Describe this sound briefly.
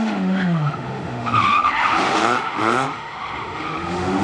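Small competition car's engine revving hard and dropping back again and again through a tight cone course, with tyres squealing and skidding.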